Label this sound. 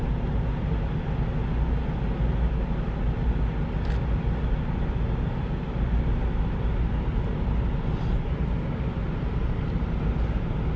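rumble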